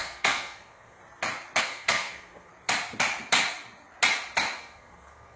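Sharp knocks of a hard stick striking, about a dozen of them, mostly in quick sets of three a third of a second apart, each with a short ring, as a folk bone-setter taps at a patient's leg. Near the end comes one duller, deeper thud.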